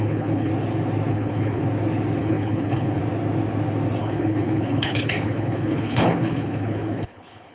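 A metal spoon scraping and clinking as it spreads sauce over pizza dough in a metal pizza pan, with two sharp clinks about five and six seconds in. Under it runs a steady low hum, which cuts off suddenly near the end.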